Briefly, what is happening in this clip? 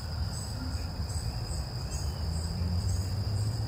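Crickets trilling in a steady, continuous high drone.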